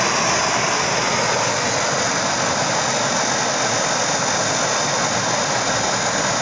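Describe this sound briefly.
Mountain stream rushing over rocks and shallow ledges in small rapids: a steady, unbroken rush of water.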